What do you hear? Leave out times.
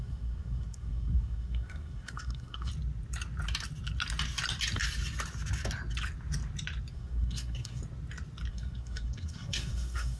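Gum chewing: soft, irregular wet clicks and smacks of the mouth.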